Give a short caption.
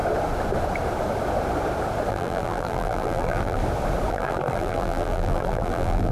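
Muffled water noise heard by a submerged camera: a steady hiss with scattered faint clicks and ticks.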